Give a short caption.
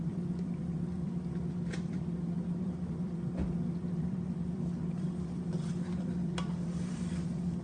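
Steady low machine hum in a kitchen, even and unchanging throughout. A few light clinks of a metal spoon against an aluminium cooking pot sound over it.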